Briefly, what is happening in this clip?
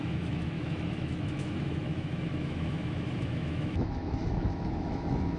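Self-propelled forage harvester chopping maize, with its engine and chopper giving a steady drone and several steady whining tones.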